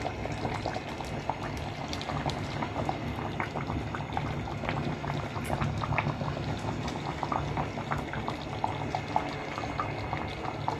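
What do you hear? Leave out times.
Creamy chicken sauce boiling in a shallow frying pan: a steady bubbling fizz with many small pops throughout.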